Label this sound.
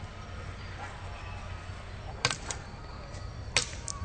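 knock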